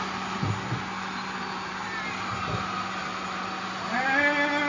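Sujata mixer grinder running steadily, blending mango pulp for aam ras. About four seconds in, a held, evenly pitched tone rises in over the motor noise.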